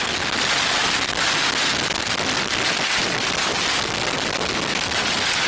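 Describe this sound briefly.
Steady, loud rushing wind noise on the microphone, with the sound of a moving vehicle.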